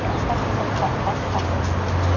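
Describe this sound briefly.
Hens clucking softly over a steady low hum.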